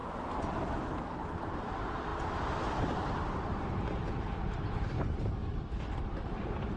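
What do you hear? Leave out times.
Steady wind rush and road rumble on an action camera's microphone while riding a fixed-gear bicycle.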